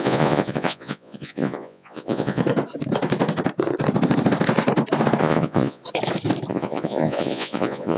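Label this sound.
shipping crate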